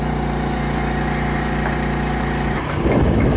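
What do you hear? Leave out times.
Trailer-mounted DINO 160XT boom lift's power unit running steadily.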